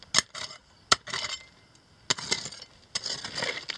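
Loose rocks clinking and clattering, with gravelly scraping, as stones and dirt are pulled away by hand from a buried mine opening in a waste rock pile. A few sharp clacks of rock on rock stand out among stretches of scraping.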